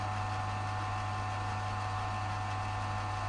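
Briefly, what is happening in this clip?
Milling machine spindle starting up and running with a steady hum, a boring head in the chuck.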